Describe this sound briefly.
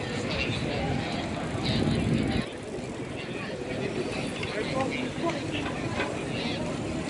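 Street ambience of many people cycling past on a car-free road.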